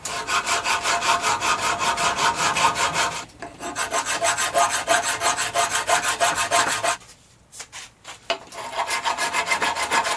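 Hand file draw filing an aluminium block, a dense rasping scrape stroke after stroke as the teeth shave the metal flat. There is a brief pause about a third of the way in and a longer one about two-thirds in.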